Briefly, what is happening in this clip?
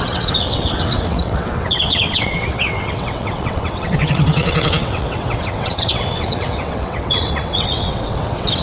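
Small birds singing, a run of high chirps, trills and repeated notes.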